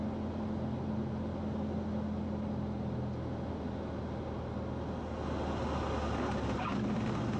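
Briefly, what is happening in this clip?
Cessna 172's propeller engine heard inside the cabin, running at low power as the plane settles onto the runway.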